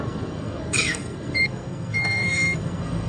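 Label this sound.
warning beeper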